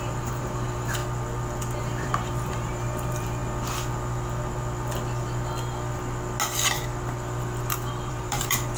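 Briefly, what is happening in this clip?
Metal spoon clinking and scraping against dishes and a plastic container.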